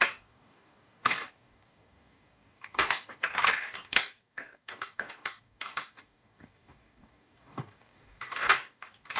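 Clicks and clunks from a Pioneer CT-W205R double cassette deck as its transport keys and cassette doors are worked by hand and a cassette is handled. There are single sharp clicks near the start, a busy cluster of clacks about three to four seconds in, small scattered clicks, and another loud cluster near the end.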